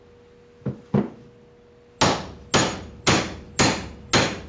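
Hammer blows on a steel link-pin bushing in a VW-type front spindle held in a bench vise, driving the bushing through its bore. Two light taps come about a second in, then hard, evenly spaced blows at about two a second, each with a short metallic ring.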